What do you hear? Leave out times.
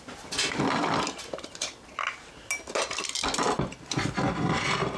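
Hard 3D-printed plastic parts and metal pieces being handled, pulled apart and fitted together on a workbench.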